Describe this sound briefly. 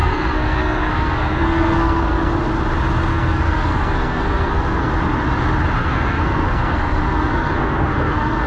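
Steady rush of wind on the action camera's microphone, with road noise, while riding a Minimotors Dualtron Thunder electric scooter. A few faint steady tones come and go.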